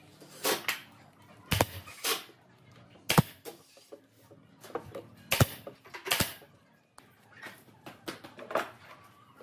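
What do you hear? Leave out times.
Pneumatic brad nailer firing again and again into a wooden frame.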